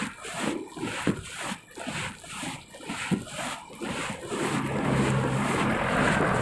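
Wind buffeting the microphone of a camera on a moving bicycle, pulsing about twice a second. About four and a half seconds in, an oncoming light truck's engine passes close by, a steady louder hum that covers the wind.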